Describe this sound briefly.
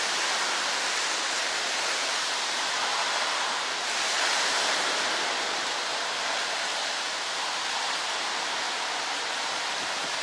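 Storm wind and heavy rain rushing, heard through a doorbell camera's microphone.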